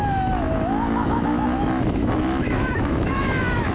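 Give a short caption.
Dirt bike engine accelerating and shifting.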